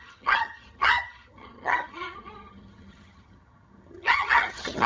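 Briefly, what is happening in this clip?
Dog barking.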